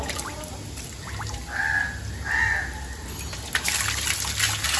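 Water poured from a mug over a wet dog's coat, splashing and trickling from about three and a half seconds in. Before that, a bird calls twice, two short harsh calls about a second apart.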